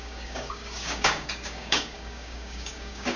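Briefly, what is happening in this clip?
Plates and dishes clattering and clinking as they are stacked into a dishwasher rack, in short irregular knocks, over a steady low hum.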